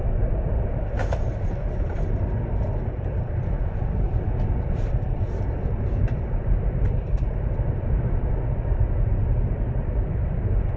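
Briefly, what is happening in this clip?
Tohoku Shinkansen train heard from inside the carriage, running: a steady low rumble from the wheels and running gear.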